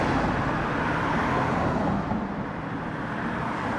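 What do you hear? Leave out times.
Road traffic passing on a street: several vehicles go by one after another, each swelling and fading away.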